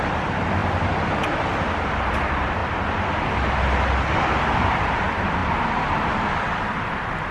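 Road traffic: a steady rush of passing vehicles with a low rumble that swells in the middle and eases off toward the end.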